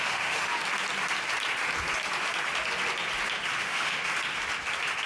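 Audience applauding: many people clapping at once in a steady, dense wash of claps.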